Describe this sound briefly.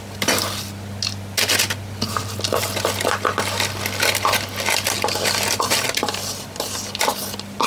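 Kitchen handling sounds while the protein bar mixture is worked: a run of short clicks, clinks and scrapes from utensils and dishes.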